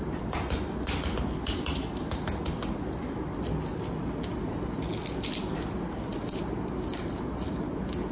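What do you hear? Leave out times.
Hard-boiled eggshell cracking and being peeled off by hand.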